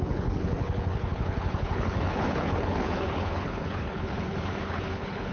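Helicopter approaching, its rotor blades beating fast over a steady engine whine.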